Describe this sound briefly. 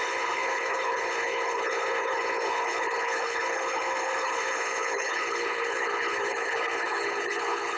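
Small tabletop tile saw running, its diamond blade grinding steadily through an agate with a loud, even whine.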